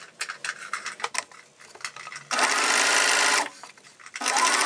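Domestic sewing machine with a twin needle sewing a straight seam. A few light clicks and rustles come first. The machine then runs for about a second, stops briefly, and starts again near the end.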